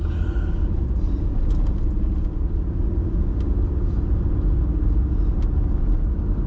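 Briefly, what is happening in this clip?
Steady low rumble of a car's engine and tyres on the road, heard from inside the cabin while driving at city speed.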